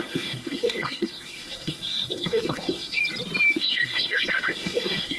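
Displaying male greater sage-grouse: repeated low pops from their inflated chest air sacs, with many short high chirps and whistles over them, thickest in the second half.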